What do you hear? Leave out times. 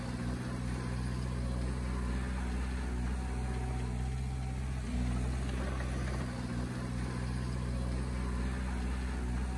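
Diesel engine of heavy earthmoving machinery running steadily at an even pitch, its note shifting slightly a few times.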